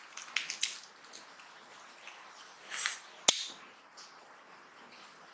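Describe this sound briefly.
Close-miked wet chewing and lip smacks from a mouthful of rice and mutton curry, mixed with fingers squishing rice and curry together on a steel plate.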